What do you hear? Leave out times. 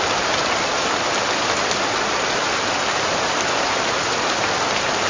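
Steady rain falling: a dense, even hiss with faint scattered drop ticks.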